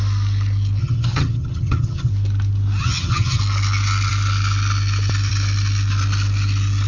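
A steady low hum throughout, with a couple of light clicks and, from about three seconds in, a fainter high steady sound over it.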